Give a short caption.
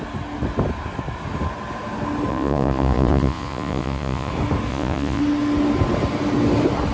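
Eurostar Class 373 high-speed electric train running in slowly alongside the platform.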